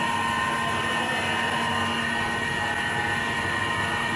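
CNC wood turning lathe cutting a spinning wooden post, with the spindle turning at 517 rpm: a steady mechanical whine of several constant high tones over the hiss of the cutter shaving wood.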